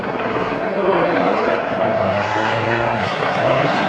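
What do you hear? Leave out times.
A helicopter's rotor and turbine, a steady dense rush.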